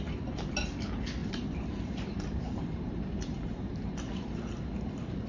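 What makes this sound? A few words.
glass bowl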